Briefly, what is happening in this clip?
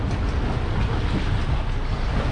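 Chao Phraya express boat under way: its diesel engine drones steadily under the rush of water and wind on the microphone.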